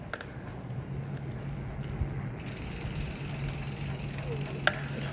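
Bicycle rolling along a concrete floor as a leashed dog pulls it: tyre noise over a steady low hum, the hiss growing a little under halfway through, with one sharp click near the end.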